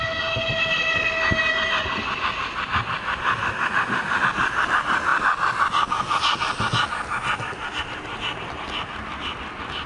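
Sound chip in a 00-gauge model steam locomotive: a multi-tone steam whistle that stops about one and a half seconds in, then a fast, even run of exhaust chuffs as the engine passes, fading away near the end.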